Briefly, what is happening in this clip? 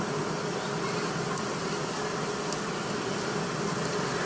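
Macaque calls.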